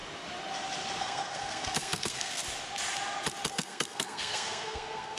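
Scattered sharp snaps of airsoft gunfire: three about two seconds in, then a quicker run of about six near the middle, over a steady hum.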